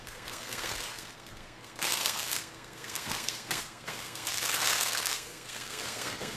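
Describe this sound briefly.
Foil wrappers of Panini Mosaic football card packs being torn open and crinkled, in irregular bursts of crackling.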